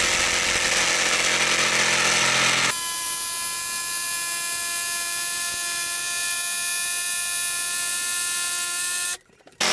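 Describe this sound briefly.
Makita 18 V LXT cordless jigsaw cutting a curve through 18 mm MDF sheet, its motor running in loud, rougher stretches and steadier whining ones.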